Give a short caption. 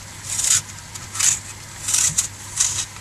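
Vegetable peeler scraping the skin off an apple in short, irregular strokes, about a dozen of them, faint and scratchy.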